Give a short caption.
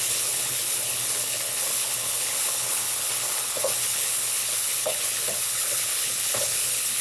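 Food frying and sizzling in a pan, with scattered clicks and scrapes of a utensil stirring it, under a low steady hum.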